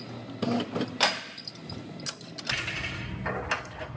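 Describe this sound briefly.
Steel pulling chains clanking and knocking as a frame machine's pulling tower is rigged to a car's damaged front frame rail.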